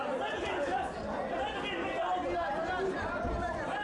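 Several voices of ringside spectators and cornermen talking and calling out over one another, a steady babble of chatter.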